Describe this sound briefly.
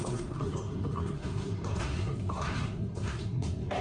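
Kitchen tap turned on.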